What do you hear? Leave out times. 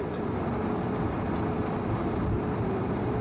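Cabin noise of a Bombardier CS100 (Airbus A220-100) taxiing, its Pratt & Whitney PW1500G geared turbofans at taxi power: a steady rush with a steady mid-pitched hum.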